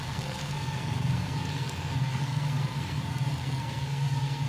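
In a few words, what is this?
frying food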